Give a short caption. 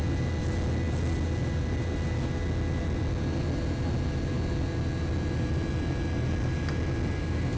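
Jet airliner cabin noise from a Boeing in flight: a loud, steady low rumble of engines and airflow, with a few faint steady whining tones above it.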